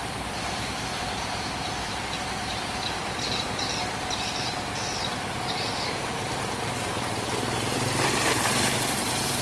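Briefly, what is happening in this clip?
Heavy logging trucks loaded with timber running along a dirt road, their diesel engines and loads making a steady rumble.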